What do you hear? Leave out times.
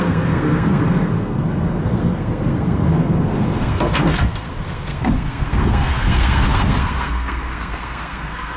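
Volkswagen Caddy Maxi van's engine and road noise inside the cabin while driving, a steady low rumble.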